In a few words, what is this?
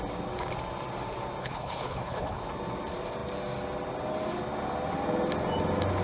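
car engine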